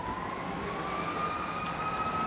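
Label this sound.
siren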